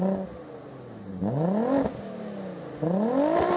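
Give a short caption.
Straight-piped Audi B5 S4's twin-turbo V6, its note falling steadily in pitch.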